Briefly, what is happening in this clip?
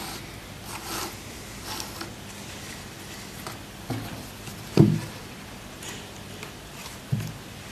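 Hand-stitching a sword scabbard: thread drawn through the work with a soft rubbing rasp, and several low knocks of the work against the wooden bench.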